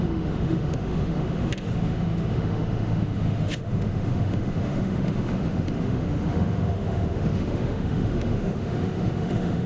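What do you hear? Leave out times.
Scania K280UB bus under way, heard from on board: its 9.3-litre five-cylinder Scania diesel runs steadily, with a faint steady whine on top.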